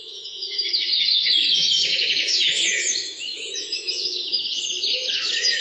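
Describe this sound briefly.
Flock of domestic geese.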